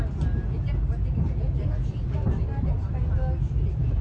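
Steady low rumble of a moving passenger train, heard from inside the coach, with people talking over it.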